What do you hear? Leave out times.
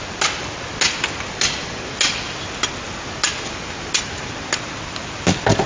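Chopping.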